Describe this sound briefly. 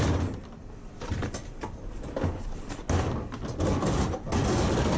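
A dishwasher being slid out of a van's cargo floor and over the rear bumper: several spells of scraping and rumbling.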